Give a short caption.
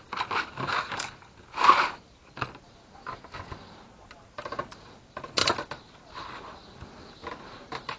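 Hand-handling noises on a workbench: scattered clicks, knocks and rustles of plastic and test leads.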